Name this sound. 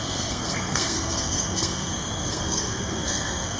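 insects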